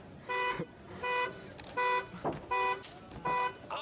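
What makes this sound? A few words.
car alarm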